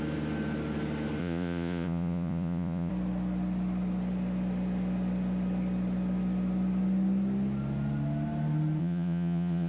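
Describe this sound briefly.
Turbocharged Honda K24 four-cylinder engine of an off-road buggy running on a chassis dyno: idling.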